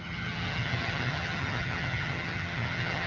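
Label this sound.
train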